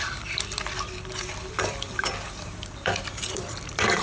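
A wooden spatula stirs chicken pieces through a thick yogurt gravy in a stainless steel pot. It knocks sharply against the pot several times, most clearly three times in the second half.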